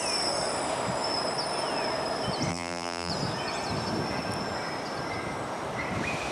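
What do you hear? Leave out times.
Steady outdoor background noise with thin high-pitched tones that come and go, and a few short knocks.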